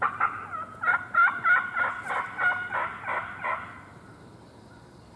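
Turkey calling: a run of about ten loud notes over some three and a half seconds, loudest about a second in, then it stops.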